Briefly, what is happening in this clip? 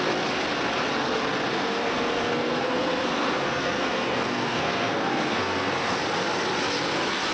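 Stock cars racing around a paved short oval, several engines running hard together in a steady, continuous din.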